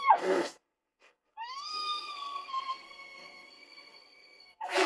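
Cat yowling: a short high call, then one long steady call held for about three seconds, which the owner takes as a sign she is in heat. A short breathy rush near the end.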